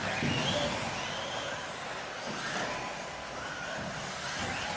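Several 1/10-scale electric 2WD off-road RC buggies racing on carpet: overlapping motor whines rising and falling in pitch as the cars accelerate and brake, over a steady rush of tyres and drivetrains.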